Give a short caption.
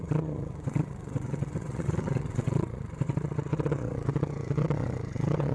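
A 150cc drag minibike ('sleep engine') being ridden, its engine note rising and falling with the throttle.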